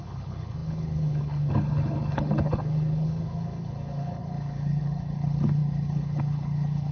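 A steady low motor hum, with a cluster of short clicks or rustles about one and a half to two and a half seconds in and two single ticks later.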